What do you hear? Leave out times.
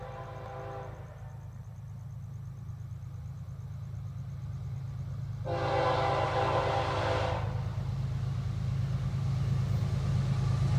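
Horn of a freight train led by three GE ES44C4 (Evolution-series) diesel locomotives sounding the grade-crossing pattern: two long blasts, one short.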